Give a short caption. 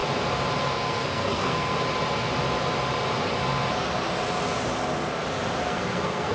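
Electric overhead hoist running steadily as it lowers a suspended race car, a hum with a couple of steady whining tones.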